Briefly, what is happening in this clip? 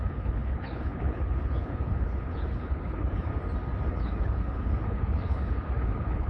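Low, steady rumble of an electric train approaching from a distance, with a faint steady high whine and a few faint bird chirps.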